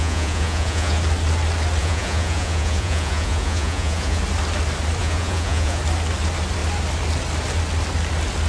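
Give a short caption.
Steady, even hiss over a low hum, with no distinct strokes or knocks.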